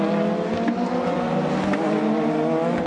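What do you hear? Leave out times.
Several open-wheel single-seater race car engines at high revs, their notes climbing and dropping again and again as the cars drive past one after another, overlapping.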